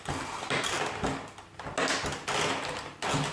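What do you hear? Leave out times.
Cardboard advent calendar compartment being pried and torn open by hand.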